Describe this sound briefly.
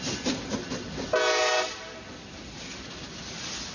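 CSX diesel freight train passing close by, its wheels rumbling and clattering over the rails, while the locomotive's multi-tone air horn sounds three blasts.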